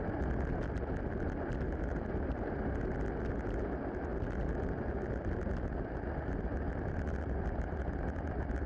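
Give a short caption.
Mountain bike riding along a gravel road: a steady rushing noise of tyres on gravel and air past the microphone, with fine crackling and rattling throughout.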